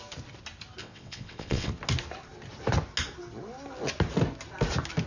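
A dog and a cat tussling on a leather armchair: a string of irregular thumps and knocks from pawing and swatting, with a short animal sound about three and a half seconds in.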